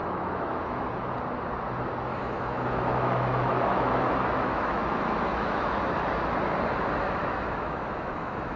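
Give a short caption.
Steady rushing of air and road noise from a moving bicycle.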